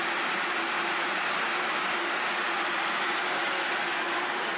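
Osaka Monorail 3000 series train standing at the platform with its doors open, its onboard equipment running: a steady rushing hum with one low held tone.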